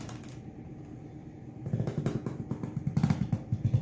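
Utility knife blade drawn through a ribbed PVC sheet against the grain. Starting about two seconds in, it makes a rapid run of clicks and rasps as the blade crosses the ribs.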